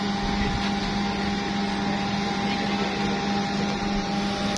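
Steady electrical hum: a constant low tone with a thinner, higher tone above it, over a bed of hiss.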